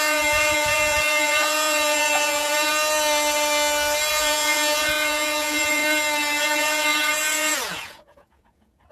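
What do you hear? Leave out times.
Wesco oscillating multi-tool running at a steady pitch as its blade carves wood.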